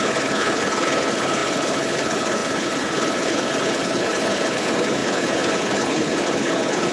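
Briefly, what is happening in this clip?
Helicopter cabin noise in flight: the steady drone of engine and rotor, with a constant high whine.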